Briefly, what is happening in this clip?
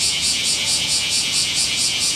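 Cicadas in full summer chorus.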